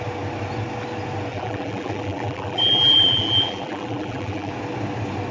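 MRT300 diesel railcar idling steadily at a station stop. A little after two and a half seconds in, a single high-pitched beep sounds for about a second, much louder than the idle.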